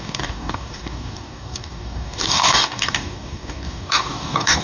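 Diamond painting canvas and its plastic cover crinkling as hands smooth it flat and lay a tape measure across it: a longer crinkle about halfway through and two short sharp crackles near the end.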